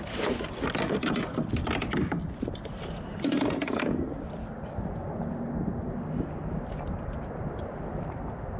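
Clicks and knocks of fishing tackle being handled on a kayak, a lip-grip tool and pliers, while a small halibut is unhooked, with one louder thump about three and a half seconds in. After that only a steady low rush of background noise.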